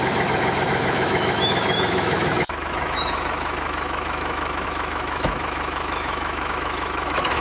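Tractor engine idling steadily. The sound breaks off and picks up again a little quieter about two and a half seconds in.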